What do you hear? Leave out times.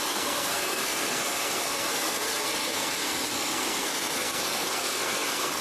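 Handheld hair dryer blowing steadily while wet short hair is blow-dried.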